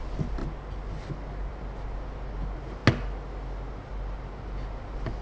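A few scattered clicks and taps from a laptop keyboard and mouse, one sharper click about three seconds in, over a low steady hum.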